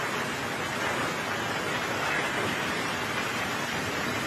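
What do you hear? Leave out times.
Cobblestones and gravel pouring down a barge's wet steel unloading ramp in a steady rushing rattle, with rain falling and a few louder stone knocks.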